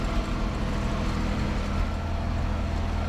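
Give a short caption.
Zetor tractor's diesel engine heard from inside the cab, running low and steady.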